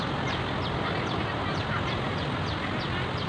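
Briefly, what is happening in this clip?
Steady wind rumble on the microphone.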